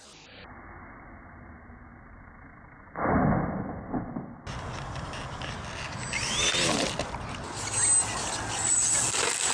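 Outdoor recordings of small radio-controlled planes: steady microphone noise, a sudden loud noise about three seconds in, and later a small electric motor's whine gliding up and down.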